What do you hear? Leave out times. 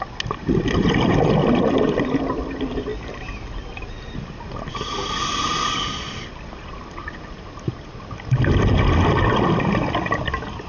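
Scuba breathing through a regulator underwater.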